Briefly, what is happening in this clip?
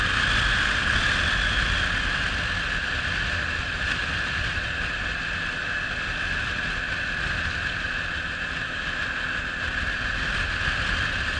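Quad bike's engine running steadily while riding, with wind buffeting the microphone.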